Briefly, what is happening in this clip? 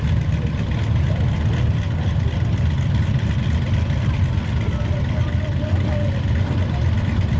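Drag race car engines.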